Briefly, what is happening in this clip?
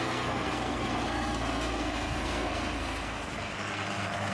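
Propeller aircraft with radial piston engines running at high power as they fly low past.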